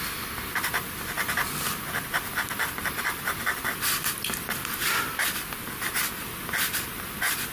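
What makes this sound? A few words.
pastel pencil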